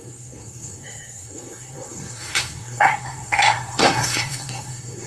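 A quick run of four or five sharp knocks and clicks about halfway through, the last the loudest, over a faint steady hum and a thin high whine.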